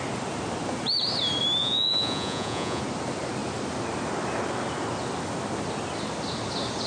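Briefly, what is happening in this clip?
Eastern wood-pewee singing: slow, clear, slurred whistles.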